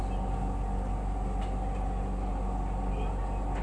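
Steady drone and low hum of a restaurant's grill smoke-extraction ducts and fans. A couple of light clicks of tableware come about one and a half seconds in and again near the end.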